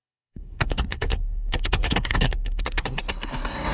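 Rapid clicking of typing on a keyboard, several keystrokes a second in runs with short pauses. Near the end the clicks give way to a louder swell with a high ringing tone.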